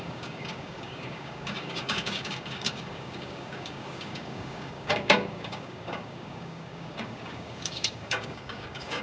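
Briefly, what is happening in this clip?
Hands handling wires and plastic wire loom: scattered sharp clicks and rattles.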